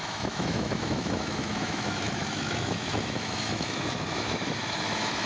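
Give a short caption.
Farmtrac 60 Powermaxx tractor's three-cylinder diesel engine running as it pulls a heavily loaded trolley.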